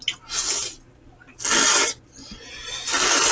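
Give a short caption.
Jjamppong (spicy Korean noodle soup) being eaten.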